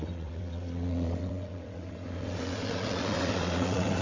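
Heavy diesel engine running with a steady low drone. From about two and a half seconds in it grows louder, with a rising hiss, as the machine works harder.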